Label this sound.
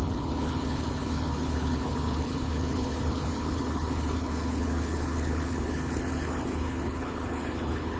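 grader engine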